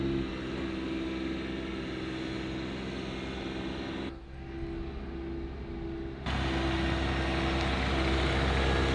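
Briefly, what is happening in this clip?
Toro Dingo TX 1000 compact utility loader's engine running loud at a steady speed.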